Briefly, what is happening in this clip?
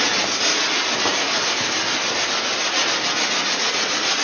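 Radio static from a spirit box sweeping through stations: a steady hiss broken by fast, even clicks.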